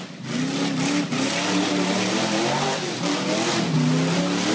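Rock bouncer buggy's engine revving hard on a steep mud climb, the revs rising and falling over and over, over a loud rushing noise.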